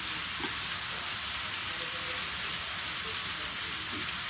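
Pan of chicken and vegetables sizzling softly on a hot stovetop: a steady, even hiss.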